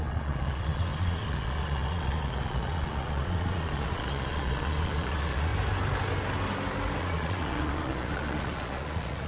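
Kubota tractor diesel engine running steadily under load, driving a rotary tiller through wet paddy mud.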